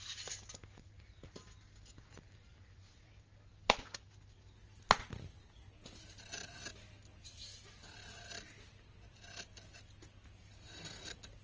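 Two sharp slaps about a second apart as snakehead fish drop onto a bare concrete floor, followed by a run of short scraping cuts.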